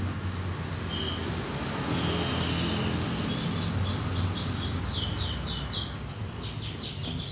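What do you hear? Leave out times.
Canaries chirping and trilling, with quick runs of notes and a few short held whistles, over a low steady hum.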